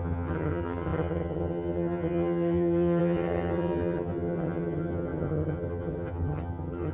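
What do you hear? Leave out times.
Car engine driven hard on a track lap, heard from inside the cabin.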